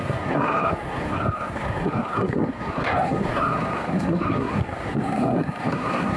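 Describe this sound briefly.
Diesel engine of a Scania P380 8x4 tipper truck running, with a series of loud bangs from the steel tipper body and tailgate as the last of the gravel is dumped and the body comes down.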